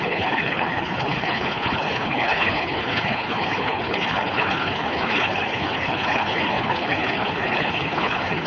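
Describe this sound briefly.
Steady rush of a shallow river flowing past the microphone.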